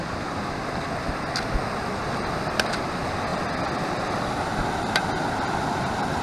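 Fast-flowing mountain creek rushing, a steady even wash of water, with a few sharp clicks over it.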